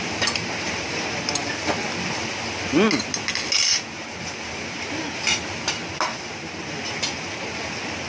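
Metal fork and spoon clinking and scraping against a ceramic plate while eating, a scatter of separate clicks that come thickest about two and a half to three and a half seconds in.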